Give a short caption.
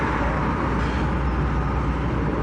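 Steady road traffic.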